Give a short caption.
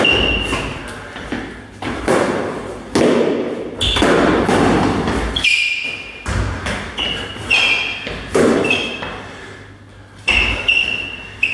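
Training sabres clashing in a sparring bout: quick, irregular hits and thuds in runs of several, echoing in a large hall, with short high-pitched rings among the hits.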